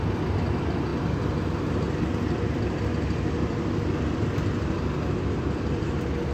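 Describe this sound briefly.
Steady engine and road rumble inside a NefAZ-5299-40-52 city bus, with a faint steady hum.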